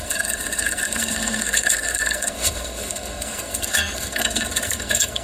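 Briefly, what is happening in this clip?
Metal parts of a hardness tester's spindle assembly being handled and taken apart.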